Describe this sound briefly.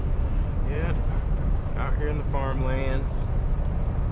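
Steady low drone of a Kenworth T680 semi truck running at highway speed, heard inside the cab, with engine and road noise together.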